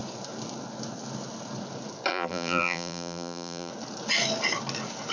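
Pancakes sizzling faintly on a hot griddle, with a sharp clack of a metal spatula or fork against the griddle about one and a half seconds in and a quick cluster of lighter clinks a couple of seconds later, as the pancakes are turned.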